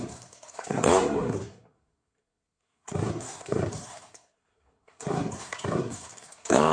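A cheap Chinese top-handle two-stroke chainsaw, cold-soaked at minus 24, being pull-started: repeated rasping pulls of the recoil starter in groups, with the engine turning over but not catching. Near the end it fires and keeps running unevenly on a cold start.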